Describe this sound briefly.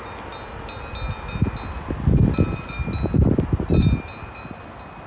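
Swiss cowbells on grazing cows clanking irregularly, a scatter of ringing strikes.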